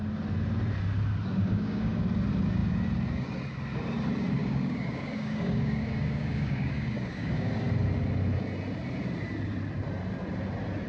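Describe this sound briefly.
A heavy tracked armoured vehicle driving across open ground, its engine running loudly under load along with the noise of its tracks.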